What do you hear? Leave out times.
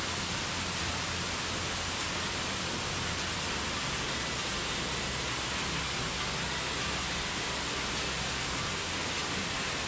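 Loud, steady rush of a tall waterfall plunging close by, a constant roar of falling water with a deep rumble underneath.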